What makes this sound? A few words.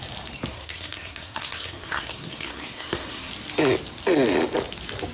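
toddler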